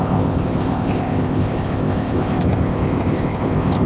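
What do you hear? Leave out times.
Steady rushing noise of wind and small waves at the water's edge.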